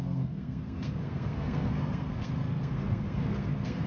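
Steady low rumble of a motor vehicle engine running close by on the street, with a few faint ticks over it.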